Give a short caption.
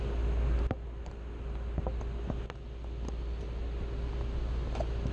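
Steady low rumble and a constant hum inside a train car.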